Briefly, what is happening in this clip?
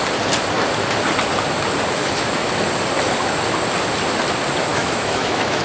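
Steady rushing of a fast-flowing rainforest river, with a faint steady high tone above it and a few faint ticks.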